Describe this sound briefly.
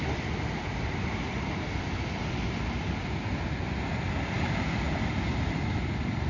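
Ocean surf: the steady rush of big waves breaking, with wind buffeting the microphone.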